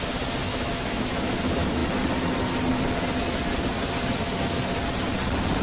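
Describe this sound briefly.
Loud, steady helicopter noise heard from inside the cabin with the door open: engine and rotor running evenly while the helicopter holds a hover.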